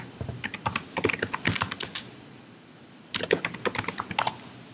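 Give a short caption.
Computer keyboard typing.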